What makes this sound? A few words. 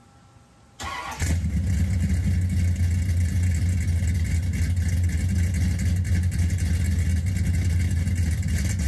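car engine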